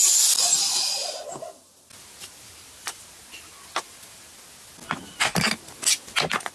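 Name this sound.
firewood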